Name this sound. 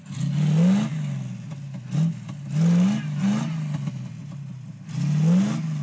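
car engine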